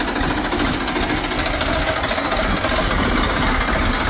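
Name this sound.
tractor engine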